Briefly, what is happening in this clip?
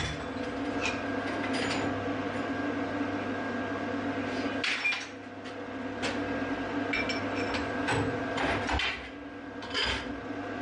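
Hammer striking steel.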